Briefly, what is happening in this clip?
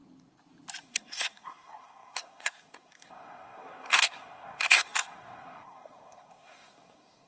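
Metallic clicks and clacks of an Uberti replica Model 1894 Winchester lever-action rifle being handled and loaded, with .38-55 cartridges pushed in through the loading gate.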